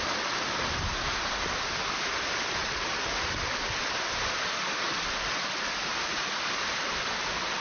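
Steady rush of a small waterfall in a mountain stream, water spilling down a rock face close by.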